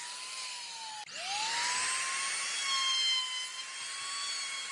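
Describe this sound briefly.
Wooden bed slats being set and pressed into a bed frame: irregular knocks and clatters of board on board.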